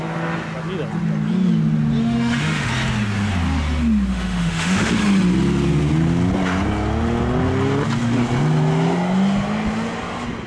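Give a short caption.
Mazda Demio rally car driven hard through a stage: the engine note climbs and drops again and again through gear changes and lifts for corners.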